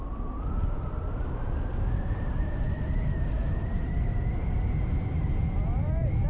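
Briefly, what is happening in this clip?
Spark Cycleworks Javelin 8 kW electric motorbike's motor whining as it accelerates.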